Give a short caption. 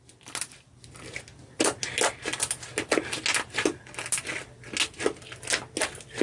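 White slime being kneaded and squeezed by hand, giving irregular sticky pops and crackles.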